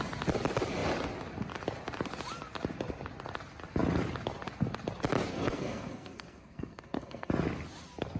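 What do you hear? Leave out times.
Aerial fireworks bursting overhead.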